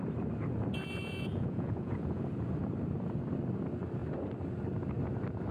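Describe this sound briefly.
Wind rushing over the microphone of a moving two-wheeler, with a steady road and engine rumble underneath.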